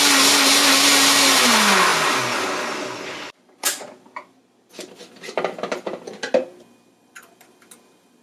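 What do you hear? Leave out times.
NutriBullet 1200-watt blender motor blending grated coconut, green chilies and water on medium speed.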